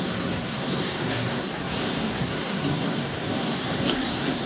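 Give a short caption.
Fireworks hissing and burning steadily.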